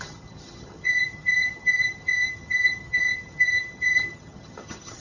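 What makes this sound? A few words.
cash register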